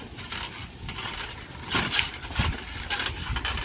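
Trampoline springs and mat creaking and clicking under light bouncing and steps. There are several irregular clicks, with soft low thumps in the second half.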